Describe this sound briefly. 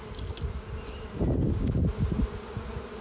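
Honeybees buzzing around an opened hive, a steady hum.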